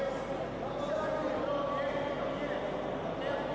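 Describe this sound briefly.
Indistinct voices calling out from around the mat, echoing in a large sports hall over a steady background hum.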